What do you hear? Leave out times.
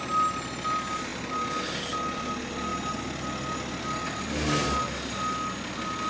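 Garbage truck's backup alarm beeping steadily over its diesel engine as the truck reverses.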